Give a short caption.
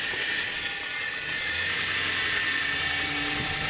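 A sawmill's vertical band saw running and ripping through a large log, a steady high whine over hiss.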